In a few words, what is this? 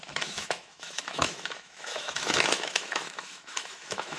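paper wrapper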